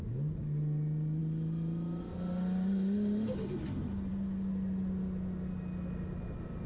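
Nissan A31 Cefiro's engine heard from inside the cabin while accelerating through the gears. The revs jump up about half a second in and climb steadily, drop at a gear change about three and a half seconds in, then hold steady at cruise.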